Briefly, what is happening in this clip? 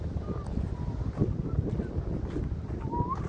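Wind buffeting the microphone, a steady low rumble, with a few faint short chirps over it.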